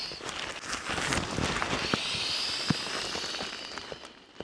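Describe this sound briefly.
An inflatable sleeping pad being handled.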